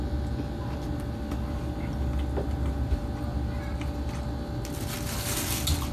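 Low steady hum of a quiet room. From about four and a half seconds in, a thin plastic bag crinkles and rustles as a wrapped bun is handled and opened.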